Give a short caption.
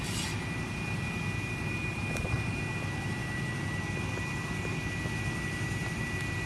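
Construction-site power saw cutting.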